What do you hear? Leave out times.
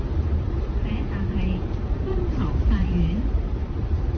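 Steady low rumble inside a moving bus's cabin, with the bus's recorded on-board voice announcing the next stop, Kwun Tong Law Courts, and asking passengers to hold the handrail in Cantonese, English and Mandarin.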